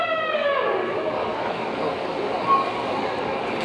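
Le Grand Éléphant's trumpet call, a long, horn-like blast that slides down in pitch and dies away about a second in. It is followed by the steady noisy clatter and hiss of the walking machine.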